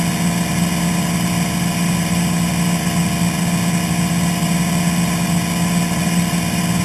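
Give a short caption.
Light single-engine airplane's piston engine and propeller running steadily in flight, heard from inside the cockpit: a loud, unchanging drone with a strong low hum.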